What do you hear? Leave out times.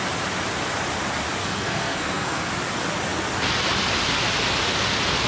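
Water rushing steadily down a wide waterfall that cascades over many thin layers of rock.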